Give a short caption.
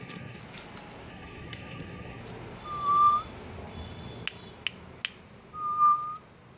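Indian ringneck parakeet whistling.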